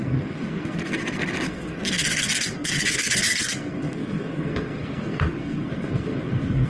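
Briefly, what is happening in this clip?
Needle file rasping on a small hand-held metal bracket, in five short bouts of strokes with pauses between.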